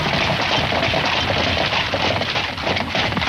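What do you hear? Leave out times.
Hoofbeats of a pair of horses pulling a carriage, with the rattle of its wooden spoked wheels and harness: a dense run of quick knocks and clatter.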